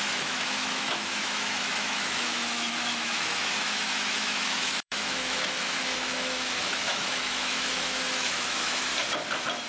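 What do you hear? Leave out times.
Backhoe loader's engine running steadily under load as the arm and bucket work, its pitch shifting slightly up and down.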